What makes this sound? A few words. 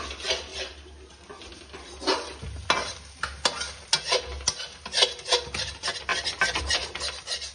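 spatula stirring pan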